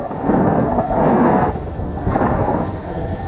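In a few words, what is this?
wind noise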